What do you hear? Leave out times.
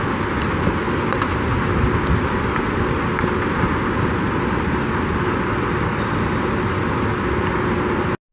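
Steady rushing background noise of a large indoor turf dome, broken by sharp clacks of a field hockey stick tapping and striking the ball during dribbling drills, two of them clearly louder than the rest.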